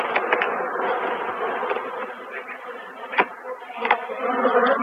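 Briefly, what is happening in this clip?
Honeybees buzzing faintly at an open hive whose super is packed with bees.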